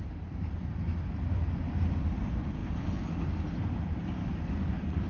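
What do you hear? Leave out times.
Freight train cars rolling past.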